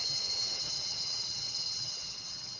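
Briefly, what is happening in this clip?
A person's long, slow exhale.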